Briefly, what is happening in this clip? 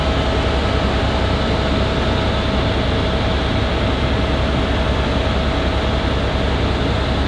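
Helicopter in flight heard from inside the cabin: a steady, loud low rotor drone with a few steady whining tones above it.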